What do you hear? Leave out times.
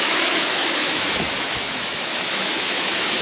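Waterfall pouring down close by: a loud, steady rush of falling water.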